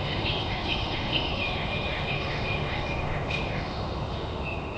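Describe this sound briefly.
Outdoor background noise with a steady low rumble.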